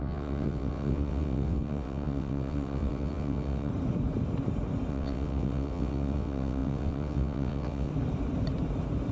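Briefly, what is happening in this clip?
Wind noise on the microphone of a camera mounted on a moving bicycle, mixed with the steady noise of its tyres rolling on an asphalt road.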